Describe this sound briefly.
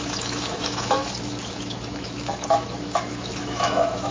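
Dashi soup poured from a stainless steel bowl onto deep-fried tofu pouches in a pot: a quiet trickle and drips, with a few light clicks of a spoon against the bowl, over a faint steady hum.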